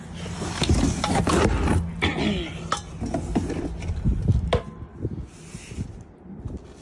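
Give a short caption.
Knocks, clatter and rubbing as a portable air compressor is handled: its plastic shroud and steel tank bump against the cardboard box and the floor.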